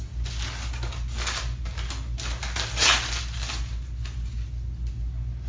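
Paper-and-plastic sterile blade pouch crinkling and tearing as it is peeled open for dermaplaning, in several rustling strokes, the loudest about three seconds in, over a steady low hum.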